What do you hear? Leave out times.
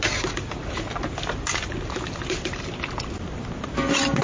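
Metal pot and utensils clanking and ringing several times while boiled oxtail pieces are handled.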